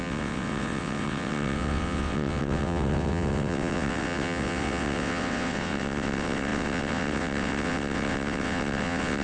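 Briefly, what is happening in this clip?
EcoFlow Smart Generator's small engine running steadily.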